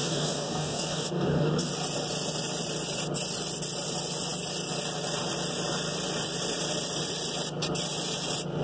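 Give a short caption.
Drill press running steadily with a 2-inch flexible foam sanding pad spinning in the chuck, with a few brief louder rasps as the cherry wood bowl is pressed against the 60-grit disc.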